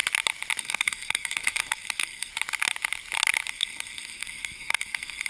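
Heavy rain striking the camera: an irregular patter of sharp ticks, several a second, over a faint hiss of the downpour.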